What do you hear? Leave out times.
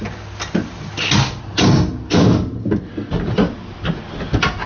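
Knocks and clatter of hard plastic trim and hand tools as a side-by-side's center console is worked loose and lifted out.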